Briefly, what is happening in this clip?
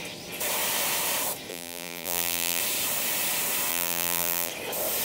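Gravity-feed airbrush spraying paint: a steady hiss of air that stops and starts in short bursts as the trigger is pressed and released.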